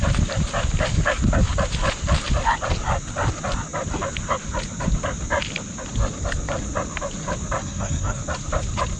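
Dog panting rapidly and steadily, about three to four breaths a second, heard close up from a camera on its back, over a low rumble from the camera jostling as it moves.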